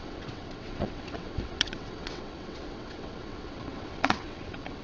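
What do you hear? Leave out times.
Steady low hum and hiss of a quiet small room.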